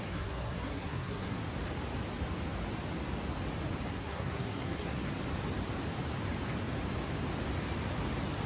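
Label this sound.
waterfall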